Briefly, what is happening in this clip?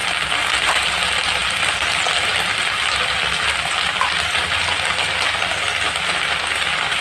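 Sliced ivy gourd and shallots sizzling in oil in a nonstick pan while a steel spoon stirs roasted ground coconut masala through them, scraping the pan.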